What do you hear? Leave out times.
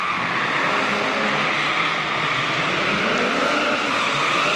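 Drift car's engine revving up and down again and again as it slides through the corners, with its tyres screeching throughout.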